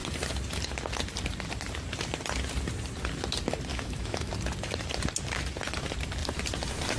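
Raindrops tapping irregularly on the tent fabric, a few sharp ticks a second over a steady low rumble.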